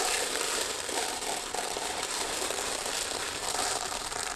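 Expanded clay pellets (Dehner Pflanzton) pouring in a steady stream from a plastic bag into a plastic planter, a dense rattling hiss of many small pellets striking the plastic and each other. It eases off near the end.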